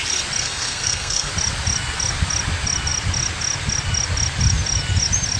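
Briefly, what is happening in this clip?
Tropical forest ambience.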